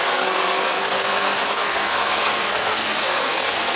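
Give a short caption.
Suzuki Swift Sport's 1.6-litre four-cylinder engine pulling hard on track.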